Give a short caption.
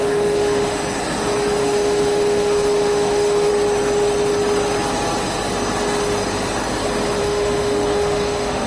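Five-layer cast stretch film production line running: a steady drone of electric motors, rollers and blowers.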